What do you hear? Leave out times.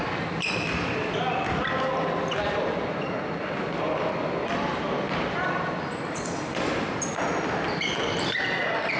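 Dodgeball game in a large sports hall: players shouting and calling to each other, with balls repeatedly hitting and bouncing on the wooden floor, echoing around the hall.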